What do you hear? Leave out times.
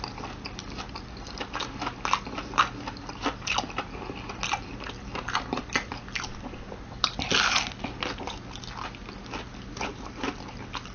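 Close-up chewing and biting of extra-crispy fried chicken: a run of irregular crisp crunches and crackles from the breading, with a few louder bites now and then.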